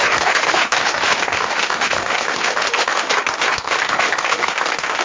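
A roomful of guests applauding, many hands clapping steadily.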